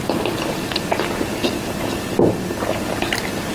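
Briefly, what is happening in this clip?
Close-up eating sounds: biting and chewing toast with baked beans.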